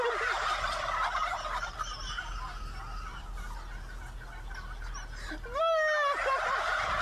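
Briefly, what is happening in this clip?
A plush turkey toy's sound box playing a recorded turkey gobble.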